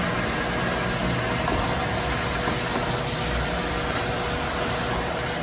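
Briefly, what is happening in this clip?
Chicken and tofu sizzling in a nonstick wok while a wooden spatula stirs them.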